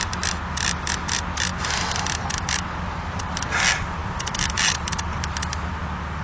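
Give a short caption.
Fishing reel clicking in rapid runs under the load of a big sturgeon on the line.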